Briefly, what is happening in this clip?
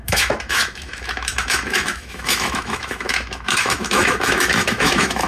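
Plastic wrapper on a spiral-sliced ham being cut open with a knife and crinkled by gloved hands.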